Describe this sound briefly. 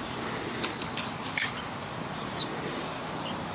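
Insects chirring in a steady high-pitched drone.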